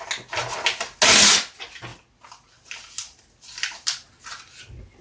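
A sheet of printed paper bitten and torn with the teeth, the loudest a rip about a second in, then chewed with irregular short crackles of paper in the mouth.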